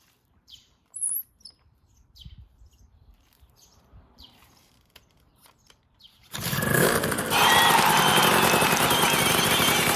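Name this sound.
motorcycle engine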